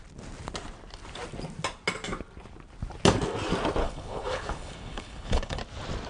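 Padded gimbal support vest being picked up and handled: straps and padding rustle, with scattered clicks and knocks. The loudest knock comes a little under three and a half seconds in.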